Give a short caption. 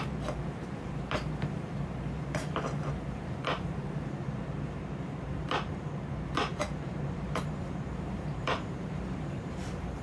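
Kitchen knife chopping yard-long beans on a cutting board: about a dozen sharp knocks of the blade against the board at uneven intervals, over a faint steady low hum.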